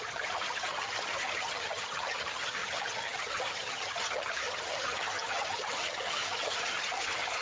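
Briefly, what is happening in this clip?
Shallow creek water running steadily over and around a Bazooka gold trap sluice set in a small rock-and-log dam, a continuous trickling rush.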